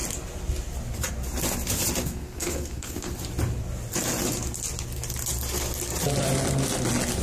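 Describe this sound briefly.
Irregular clicks, knocks and rustling, as of small objects and packaging being handled.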